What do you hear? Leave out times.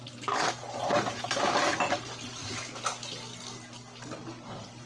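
Water splashing and pouring at a faucet into plastic laundry basins during hand-washing of clothes.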